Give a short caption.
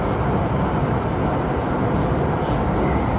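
Beijing Subway Line 10 train running through the tunnel, heard from inside the carriage: a loud, steady rumble of wheels on rail and running gear that holds without a break.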